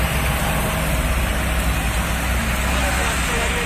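Steady traffic noise, a low rumble of idling and slow-moving cars and scooters, with indistinct voices talking in the background.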